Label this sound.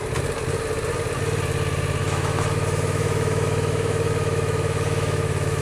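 motorcycle engine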